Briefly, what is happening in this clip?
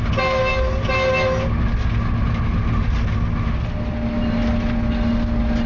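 Pakistan Railways GEU-40 diesel-electric locomotive.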